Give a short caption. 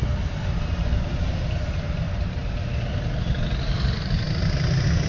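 Motorcycle engine running with a low, pulsing rumble while the bike rolls slowly.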